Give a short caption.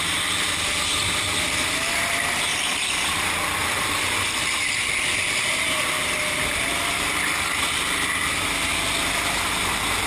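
Go-kart motor running at speed around a track, its pitch rising and falling again and again as the kart speeds up and slows for corners, over a steady rush of wind and tyre noise.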